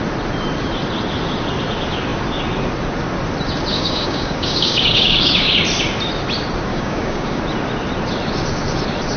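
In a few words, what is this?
bird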